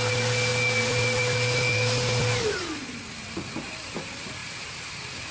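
Random orbital sander with a dust extraction hose running on an epoxy resin tabletop, a steady whine. About two seconds in it is switched off and its pitch falls as it winds down, followed by a few faint knocks.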